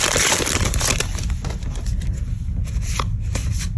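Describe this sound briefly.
Trading cards being flipped through by hand, each card slid off the stack with a short flick, making a quick string of soft card-on-card snaps.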